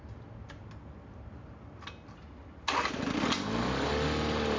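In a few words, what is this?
outboard motor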